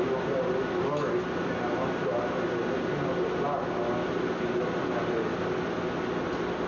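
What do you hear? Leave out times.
Steady hum of operating-room equipment during LASIK eye surgery, with a thin high steady tone over it, and low murmured voices coming and going.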